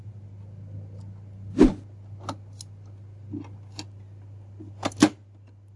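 Plastic clicks and knocks from the cartridge-carriage latch of an HP Ink Tank 315 printer being pressed and flipped open: a loud click about one and a half seconds in, a few lighter ticks, and a quick double click near the end, over a steady low hum.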